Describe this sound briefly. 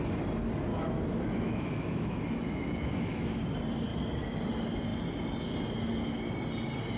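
R46 New York City subway train pulling into an underground station.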